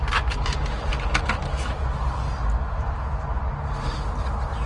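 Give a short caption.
Steady low rumble.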